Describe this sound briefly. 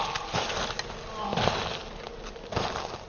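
A man groaning and moaning without words in a few short falling groans, with brief rustling noises of movement between them.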